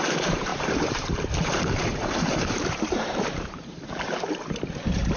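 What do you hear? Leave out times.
Water swishing and splashing around waders as someone wades through a shallow river, surging with each stride, with wind on the microphone.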